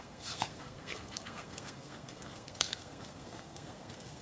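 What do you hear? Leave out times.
Dogs running and playing on leaf-strewn dirt.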